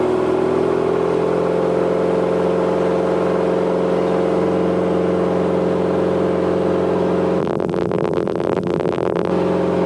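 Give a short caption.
Ryan Navion's flat-six piston engine and propeller, heard from inside the cockpit. It runs steadily at low power.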